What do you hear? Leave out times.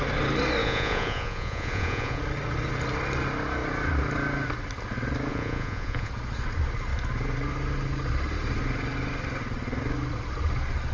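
Honda TRX500 Foreman ATV's single-cylinder engine running under way, its pitch rising and falling with the throttle several times.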